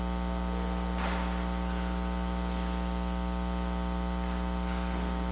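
Steady electrical mains hum with a stack of overtones running through the audio feed. Two faint, brief sounds rise over it, about a second in and again near the end.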